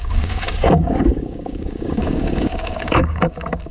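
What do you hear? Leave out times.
Underwater sound during a night spearfishing dive: water moving and gurgling over a low rumble.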